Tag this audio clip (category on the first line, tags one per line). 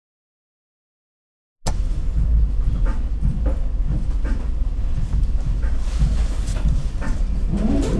Soundscapes > Indoors
class
college
school